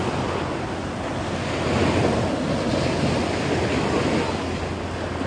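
Small waves breaking and washing up on a sandy shore, with wind rumbling on the microphone. The surf swells about one and a half seconds in.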